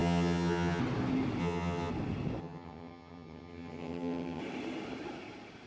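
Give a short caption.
Two trains running past on the line.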